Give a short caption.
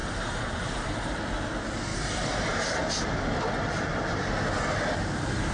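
Steady running noise of a vehicle, heard from inside the cabin.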